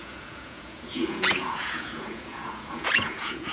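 A kitchen knife slicing through soft, wet food on a plastic cutting board, with two sharp knocks of the blade meeting the board, about a second in and again near the end.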